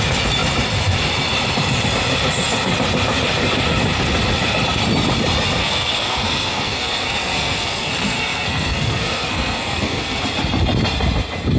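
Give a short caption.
Wheels of a JR Freight container train's flatcars clattering over the rail joints as the wagons pass close by, with a steady rumble.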